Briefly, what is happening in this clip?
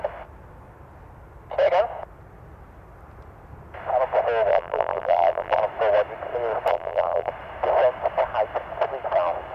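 Air traffic control radio chatter from an airband scanner: a series of short, narrow-band voice transmissions that cut in and out abruptly, with low hiss between them.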